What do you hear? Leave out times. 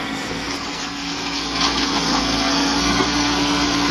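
Caterpillar E120B excavator's diesel engine running steadily under load while it digs and swings rock.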